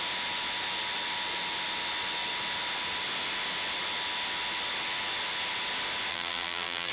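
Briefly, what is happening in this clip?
Radio-controlled model airplane's motor and propeller running steadily in flight, heard from on board: a high, nearly constant whine under heavy wind rush, the pitch dipping only slightly now and then.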